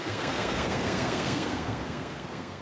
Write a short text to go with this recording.
Hiddensee - waves hitting rocks, stiff breeze. [I used the Hi-MD recorder Sony MZ-NH900 with external microphone Beyerdynamic MCE 82 with windshield and fur]